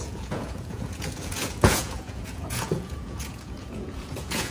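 Gift wrapping paper being torn and rustled and a cardboard box handled, in irregular crinkles and scrapes, with one sharp knock about two seconds in.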